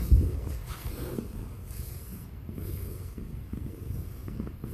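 Domestic cat purring quietly, close to the microphone, with a brief rustle of fleece fabric at the start.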